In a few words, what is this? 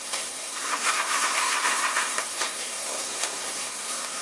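frying fish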